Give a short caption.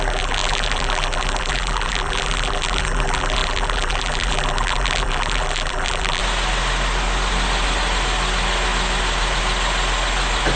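2024 Nissan Z's twin-turbo 3.0-litre V6 idling steadily on fresh oil just after an oil change, sounding good to the owner.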